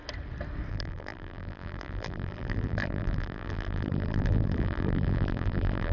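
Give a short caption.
Wind buffeting a handlebar-mounted camera microphone as a bicycle rolls along an asphalt road, with a low rumble and scattered small clicks and rattles from the bike.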